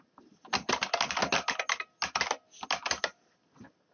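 Typing on a computer keyboard: a quick run of keystrokes starting under a second in, with a brief break midway.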